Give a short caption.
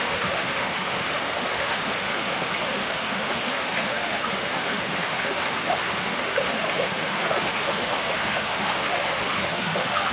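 Rapids on a small boulder-strewn river.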